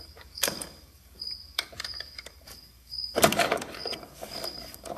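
Bolts being turned by hand with a hex key: scattered light metal clicks and taps of the key and bolts against the step's steel bracket, with a louder cluster of knocks about three and a half seconds in.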